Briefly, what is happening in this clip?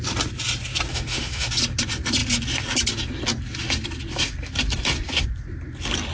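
Hands pressing and pulling at black foam pipe insulation and sticky sealing compound around a copper refrigerant line: a long run of dry crackling and scratching over a steady low hum.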